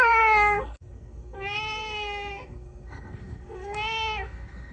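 A domestic cat meowing three times, each call about a second long. The first is the loudest and falls in pitch; the next two are steadier and quieter.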